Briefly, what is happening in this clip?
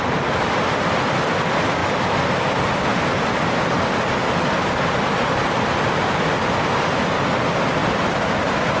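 Fast mountain river rushing over rapids: a steady, even roar of whitewater.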